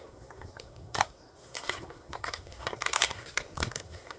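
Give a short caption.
Plastic bag and paper packaging crinkling in the hands as new mower parts are unwrapped: irregular crackles.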